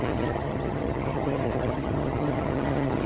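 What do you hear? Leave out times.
Toei Shinjuku Line subway train running through a tunnel, heard from inside the car: a loud, steady rumble of wheels on rail and running noise.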